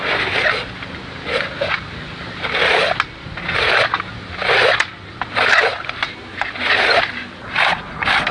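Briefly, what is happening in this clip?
Raw green papaya being grated on a stainless steel box grater.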